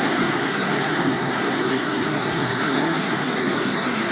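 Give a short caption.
Gas brazing torch flame giving a steady hiss while it heats a copper-to-iron pipe joint and the brazing rod is melted in.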